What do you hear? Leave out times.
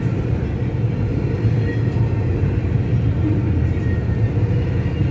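BNSF double-stack intermodal freight train's container cars rolling past, a steady rumble of wheels on rail, heard from inside a car.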